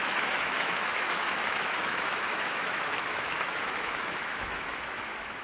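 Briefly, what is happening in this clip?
Audience applauding after a choir performance.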